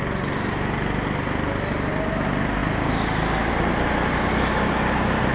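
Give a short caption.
Go-kart engine heard from onboard, running hard round the laps.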